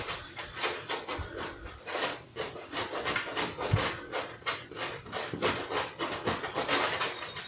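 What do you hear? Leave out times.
Bristle brush scrubbing oil paint onto a canvas in a rapid, continuous run of short scratchy strokes, working light paint into the background to make a haze of mist.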